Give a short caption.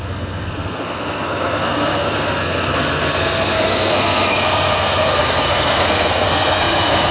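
Diesel-hauled Amtrak passenger train passing at speed: a loud, steady rumble and rush of wheels on rail.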